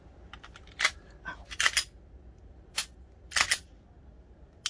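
Sharp metallic clicks from a Glock pistol being handled at the bench as its newly fitted performance trigger is tried. There are about seven clicks at irregular intervals, two of them coming as quick double clicks.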